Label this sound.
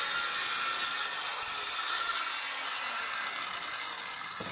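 circular saw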